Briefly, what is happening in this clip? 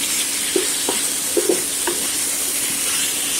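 Potato chunks sizzling faintly in a spiced onion-tomato masala in a frying pan as a spatula stirs them.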